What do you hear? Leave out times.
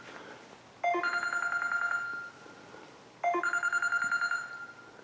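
Telephone ringing with an incoming call that is left unanswered.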